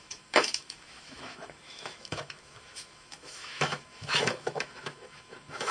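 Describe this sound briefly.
Handling clatter on a workbench: a small circuit board, a power cable and a screwdriver being knocked and scraped about while wires are fitted to the board's screw terminal block.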